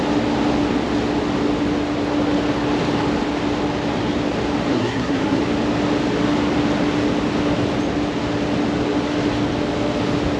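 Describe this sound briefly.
Wooden water taxi's inboard engine running under way, with a steady rush of water and wind.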